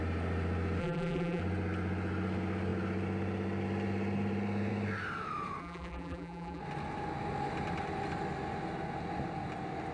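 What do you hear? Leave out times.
Mercedes-Benz 1618 dump truck's turbo-diesel engine pulling while driving, heard from inside the cab, with a whistle from a 'pente' whistle insert fitted in the turbocharger.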